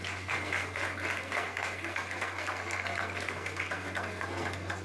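A room full of people clapping in applause: many quick, overlapping hand claps that keep up steadily, over a steady low hum.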